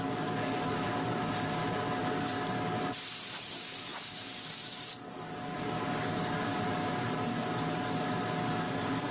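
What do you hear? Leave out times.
Spirit 20 HP two-stroke outboard running steadily on a test stand.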